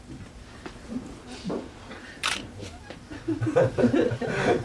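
A man's voice through a microphone in short bursts, with no words the recogniser could make out, louder in the second half; one sharp click about two and a half seconds in.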